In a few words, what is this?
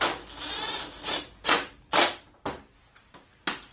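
cordless drill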